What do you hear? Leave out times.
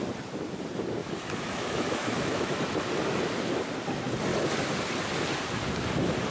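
Small waves breaking and washing up a sandy beach in the shallows, a continuous surf sound that gently swells and eases, with wind buffeting the microphone.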